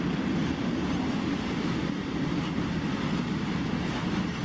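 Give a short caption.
Freight train of open coal wagons passing close by, a steady loud rumble of steel wheels on the rails.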